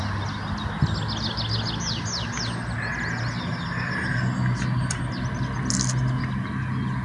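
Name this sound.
birds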